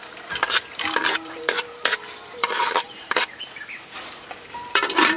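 Metal ladle stirring inside an aluminium cooking pot, with scrapes and clinks against the pot. Near the end, several loud clinks as the aluminium lid is set on the pot.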